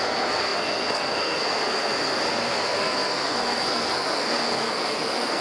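ALFA-X (E956) test shinkansen running slowly into the platform: a steady rush of running noise with a high whine held steady over it.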